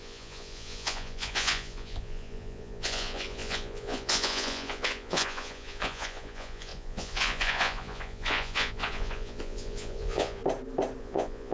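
Sheets of paper rustling and being handled, with scattered clicks and a quick run of five sharp clicks near the end, over a faint steady hum.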